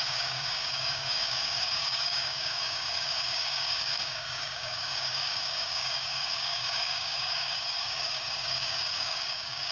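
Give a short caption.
Motorcycle riding along the road, heard from a camera mounted on the bike: a steady hiss of wind and road noise over a low engine note, the level swelling and easing gently.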